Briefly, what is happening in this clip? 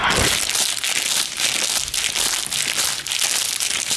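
Potato chips are poured and shaken out of a crinkling foil chip bag into a stainless steel pot, making a dense crackling rustle.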